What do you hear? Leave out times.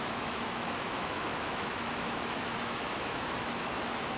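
CRH380B high-speed electric multiple unit standing at a platform with its cooling fans and ventilation running: a steady, loud rushing noise.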